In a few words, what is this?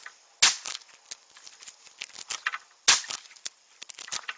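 rifle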